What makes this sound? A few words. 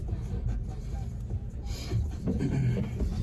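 car interior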